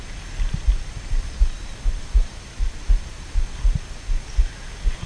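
Low, irregular thumping rumble on the camera's microphone, about one or two soft thumps a second over a faint hiss.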